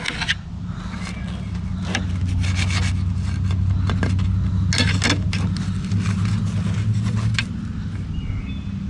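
Serrated table knife sawing through a soft baked bun and scraping on a plastic plate, with a few sharp clinks of cutlery on the plate about four and a half seconds in. A steady low hum runs underneath.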